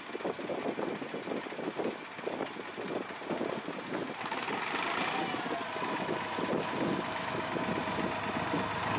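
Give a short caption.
David Brown tractor engine running steadily under load while pulling a mounted plough, with a higher steady whine that comes and goes and occasional short thumps.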